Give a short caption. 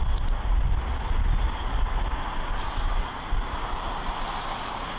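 Budd M-3 electric multiple-unit commuter train running away into the distance, a steady rumble and rail noise, mixed with wind buffeting the microphone.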